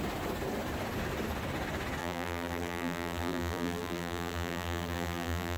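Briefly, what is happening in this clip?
Lippmann 4800R impact crusher running under load, crushing lime rock: a loud, steady, heavy machine drone with a low hum, mixed with the dense rushing noise of rock passing through the crusher and along its conveyor.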